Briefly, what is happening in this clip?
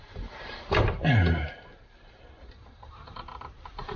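Scattered light clicks and knocks of metal parts being handled and pushed into place by hand.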